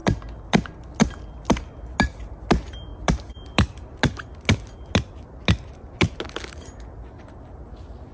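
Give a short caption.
Hatchet chopping small chips off a chunk of pinewood held against a log.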